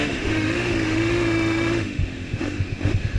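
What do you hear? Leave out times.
Honda CRF230 dirt bike's single-cylinder four-stroke engine heard from on board, revving up and down through the gears on a dirt trail.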